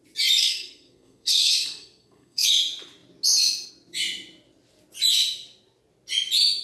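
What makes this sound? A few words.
parakeet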